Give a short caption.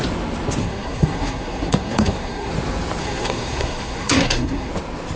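A few light clicks and knocks over a low steady hum.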